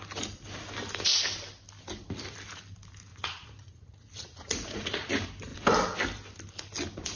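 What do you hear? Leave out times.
Hands squeezing, stretching and kneading a large mass of glossy slime, giving irregular clusters of wet crackles with short quieter pauses between them.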